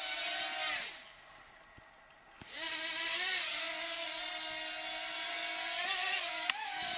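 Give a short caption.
Eachine H8 Mini micro quadcopter's motors and propellers whining in flight.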